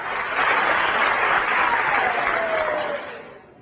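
Audience applause that swells early, holds, then dies away near the end, with a single falling tone sounding through it in the middle.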